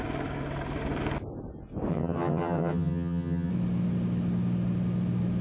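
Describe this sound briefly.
Helicopter in flight, a steady drone of turbine and rotor.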